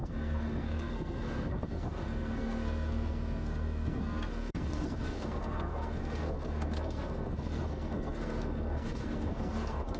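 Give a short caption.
Fishing boat's motor running steadily, with wind buffeting the microphone.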